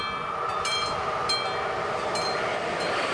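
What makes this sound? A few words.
level crossing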